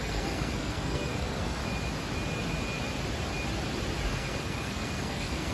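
Steady, even rushing noise of a large indoor atrium, with a faint high tone running through it.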